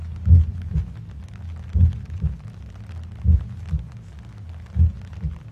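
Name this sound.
soundtrack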